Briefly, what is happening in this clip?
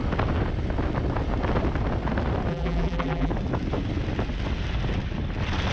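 Light aircraft (Rans Coyote ultralight) engine and propeller running as it taxis, with wind buffeting the microphone.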